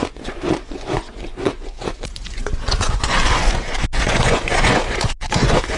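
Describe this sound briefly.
Biting and chewing of frozen ice, a dense run of crunches and crackles.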